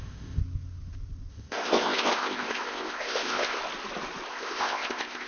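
A distant motorboat engine droning low and steady across the water. About one and a half seconds in it cuts off abruptly, giving way to small waves lapping and splashing on a sandy shore.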